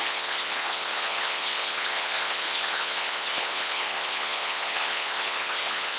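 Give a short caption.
Forest ambience: a continuous high-pitched insect drone, crickets or similar, over a soft steady hiss, with faint scattered bird chirps now and then.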